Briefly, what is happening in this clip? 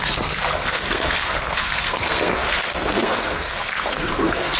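Footsteps wading through a shallow, fast-flowing creek: irregular splashes and sloshing over the steady rush of the current.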